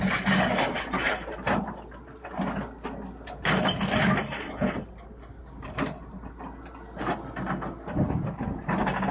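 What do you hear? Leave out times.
Tata Hitachi Zaxis 210LCH excavator's diesel engine running steadily, with repeated metallic clanking and rattling as its loose steel track chain is lifted and dragged over rocky ground by the bucket.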